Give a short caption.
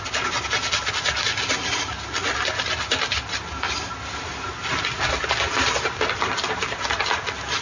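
Shaving brush lathering soap onto a stubbly, bearded face: a quick, uneven bristly scratching from rapid brush strokes.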